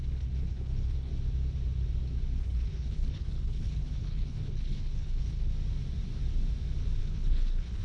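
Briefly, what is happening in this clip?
Car engine and tyres heard from inside the cabin while driving on a rough unpaved gravel road.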